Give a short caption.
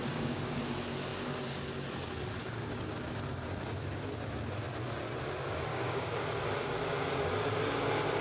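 A pack of dirt-track crate late-model race cars running flat out together, their V8 engines making a dense, steady drone.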